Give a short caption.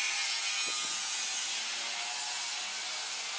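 Streetcar wheels running round a curve in the track, a rough, hissing grind of steel on rail.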